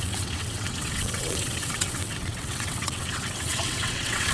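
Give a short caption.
Food frying in a pot on a portable gas camp stove.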